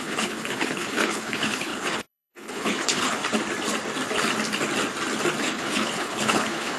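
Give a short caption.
Steady heavy rain, a dense hiss flecked with countless individual drop hits.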